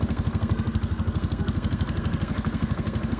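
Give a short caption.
Long-tail boat engine running under way with a fast, even putter.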